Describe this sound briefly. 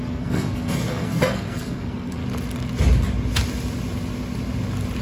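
Steady low hum of kitchen equipment. Over it come soft scrapes and clicks of a metal spoon scraping tuna meat off the sinew on a plastic sheet.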